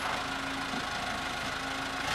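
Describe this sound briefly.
Hyster H155XL forklift engine running while the forklift drives about.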